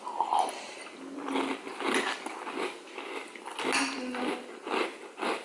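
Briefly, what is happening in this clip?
A metal spoon clinking and scraping in a ceramic bowl while crunchy cereal is chewed, a run of irregular crunches and clicks.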